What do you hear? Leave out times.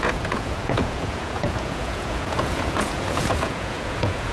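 Scattered footsteps and light knocks on wooden steps and a wooden plank floor, coming at irregular intervals.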